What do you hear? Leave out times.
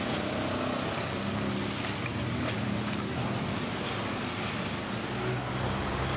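Busy street ambience: steady traffic noise with vehicle engines passing and indistinct voices, broken by a few light knocks.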